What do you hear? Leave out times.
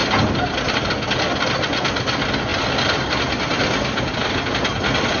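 A wooden roller coaster train being hauled up its chain lift hill, a steady mechanical clatter with faint rapid clicking.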